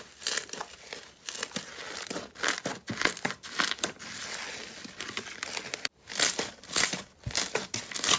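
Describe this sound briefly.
Slime being squeezed and pressed by hand, with dense wet crackling and popping: first crunchy slime packed with foam beads.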